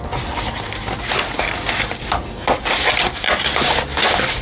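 Hands handling a leather planner and a paper notebook: rustling of the notebook's cover and pages against the leather, with scattered soft taps and scrapes. Two faint short high chirps come through, one near the start and one about two and a half seconds in.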